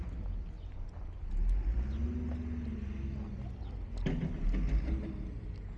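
Outdoor background with a steady low rumble, faint indistinct sounds in the middle, and a single sharp click about four seconds in.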